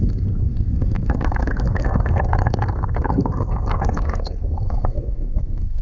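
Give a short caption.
Creek water gurgling and sloshing around a camera held under and at the water's surface: a dense, muffled churning full of small clicks and crackles.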